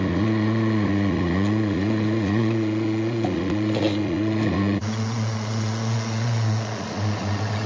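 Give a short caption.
Diesel engines of a Mahindra 575 DI tractor and a JCB 3DX backhoe loader running steadily.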